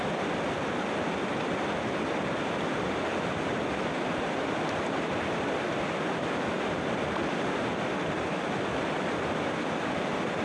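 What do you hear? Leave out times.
A river running high, its water rushing with a steady, unbroken noise.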